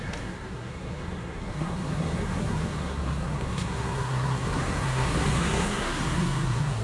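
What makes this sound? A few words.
traffic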